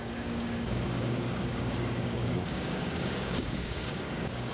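Steady low hum of a shop's air conditioning and refrigerated display cases, with a rustle of handling noise for about a second and a half around the middle.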